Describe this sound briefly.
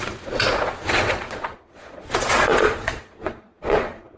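Plastic parts of a cordless vacuum's floor dock being handled and fitted together, with cardboard packaging.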